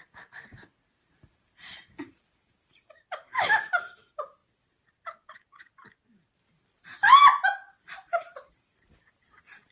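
A person laughing and giggling in short bursts, with two louder bouts of laughter: one about a third of the way in and a high-pitched one just past the middle.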